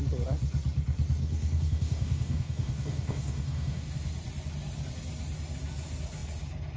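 Gravity-feed air spray gun hissing as it sprays paint onto a motorcycle part, the hiss stopping about six and a half seconds in, over a steady low mechanical rumble.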